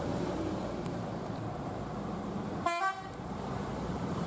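Mercedes-Benz OH 1526 coach engine running steadily as the bus passes close by, with one short horn toot about three seconds in, a greeting from the driver to the roadside spotters.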